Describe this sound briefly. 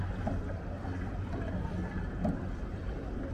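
A steady low hum under a background of distant, indistinct voices, with a few faint scattered knocks.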